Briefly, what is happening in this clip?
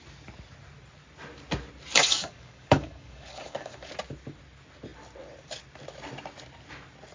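A cardboard blind box being handled and opened, with scattered rustles and a few sharp clicks.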